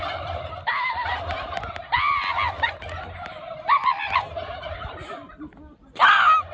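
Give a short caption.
Turkeys gobbling over and over in rapid warbling bursts.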